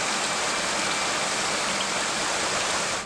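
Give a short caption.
Mountain stream rushing over rocks in a small cascade.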